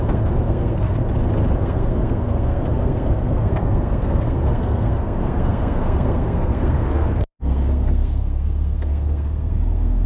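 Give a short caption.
Steady engine and road noise inside the cab of an articulated lorry at motorway speed.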